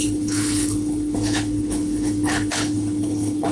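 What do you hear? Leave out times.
Close-up eating sounds of a person biting and chewing fried chicken: many short wet mouth clicks and smacks.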